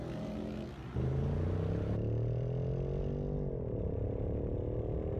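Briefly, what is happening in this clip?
Mercedes-Benz G-Class V8 with an aftermarket cat-back exhaust and downpipe, accelerating hard several times: the engine note climbs in pitch, breaks and climbs again, over and over.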